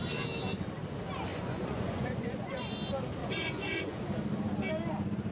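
Crowd chatter and traffic noise, with vehicle horns giving about five short toots.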